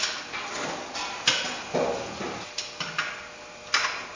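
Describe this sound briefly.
Half-inch ratchet clicking and clinking against the serpentine belt tensioner as it is fitted into the tensioner's square drive slot and worked to release the belt tension.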